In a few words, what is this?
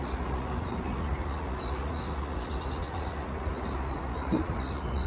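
bird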